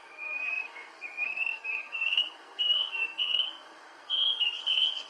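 A run of short, clear whistled notes, each sliding slightly upward, the whole phrase climbing gradually in pitch over about five seconds, over a steady faint hiss.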